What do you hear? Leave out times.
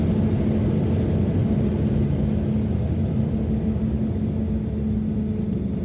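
Cabin noise of a Boeing 737-800 on its landing rollout.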